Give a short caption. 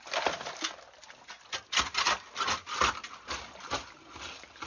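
A steel shovel digging into wet gravel and mud in shallow muddy water: repeated gritty scrapes and strikes of the blade on stones, with splashing and trickling water.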